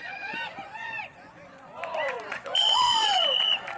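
Spectators shouting and cheering during a youth flag football play, then a referee's whistle blown once for about a second near the end, the loudest sound, signalling the play dead.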